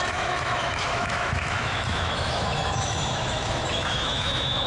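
Volleyballs bouncing and being struck in a busy gym, many short thuds over a steady background of voices.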